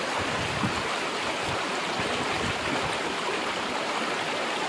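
A steady, even rushing hiss, with a faint soft knock about a second in as a stone is handled on the sand bed.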